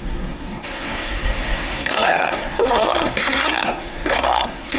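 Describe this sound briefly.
Pork spare ribs in satay sauce sizzling in a hot pan while a spatula stirs them.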